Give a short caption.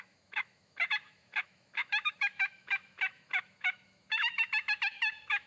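Wild turkey yelping.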